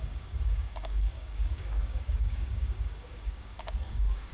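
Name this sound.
computer mouse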